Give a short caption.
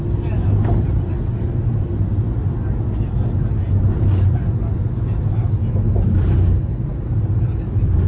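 Steady low rumble of a car moving along a road, heard from inside the vehicle: engine and tyre noise with faint ticks here and there.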